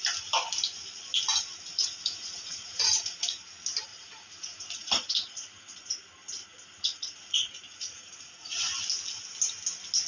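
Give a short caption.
Onion pakoras deep-frying in mustard oil in a kadhai: a steady sizzle with frequent crackling pops, in louder bursts as more batter-coated onion pieces go into the hot oil.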